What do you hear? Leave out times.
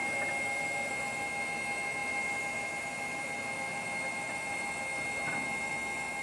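Selective soldering machine running, a steady machine hum with a constant high-pitched whine, while its solder nozzle works along a circuit board's through-hole pins.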